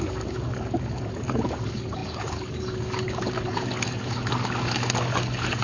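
Densely crowded tilapia thrashing in shallow water inside a seine net, giving a continuous patter of small splashes and trickling water.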